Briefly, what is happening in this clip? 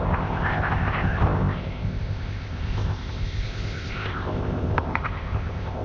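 Airflow of a paraglider in flight buffeting the camera's microphone: a steady low wind rumble with slow swells of rushing hiss.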